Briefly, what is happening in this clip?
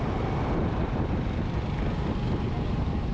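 Wind buffeting the microphone of a rider on a moving Yamaha 125 cc scooter, a steady rushing noise, with the scooter's engine and the surrounding motorbike and car traffic running underneath.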